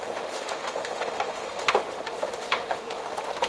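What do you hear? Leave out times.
Subliminal track.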